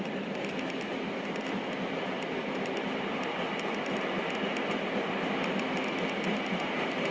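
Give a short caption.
Tokyo Metro Namboku Line subway train running through a tunnel, heard from inside the car: a steady rolling rumble of wheels on rail, with faint rapid ticking over it.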